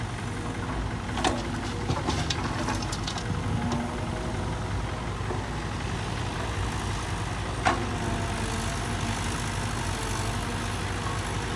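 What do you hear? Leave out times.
Caterpillar 312 hydraulic excavator's diesel engine running steadily as it digs and swings loads of soil, its pitch shifting up and down with the hydraulic load.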